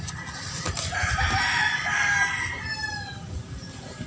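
Two sharp clicks right at the start, then one faint, long crowing bird call of about two seconds that falls in pitch at its end.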